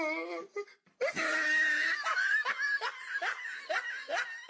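A person laughing hard: a wavering, high laugh in the first second, then after a brief gap a long run of rapid laughs, about two or three a second.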